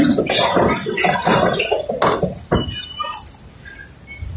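Small clicks and rustling from hands handling wires and a circuit board, dense for about three seconds, then a few scattered faint ticks.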